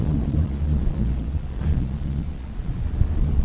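Strong wind buffeting the microphone in an unsteady low rumble, with rough surf breaking on a shingle beach.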